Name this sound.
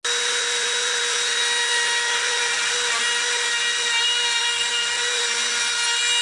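router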